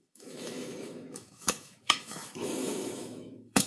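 Rubber O-rings being worked onto a copper pipe with a small screwdriver: stretches of rubbing and scraping, with three sharp clicks, two close together in the middle and one near the end.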